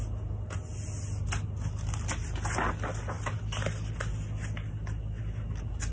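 A sheet of plain printing paper being folded into concertina pleats by hand: soft rustling and a run of short crackles as fingers press each crease flat, the loudest about three seconds in.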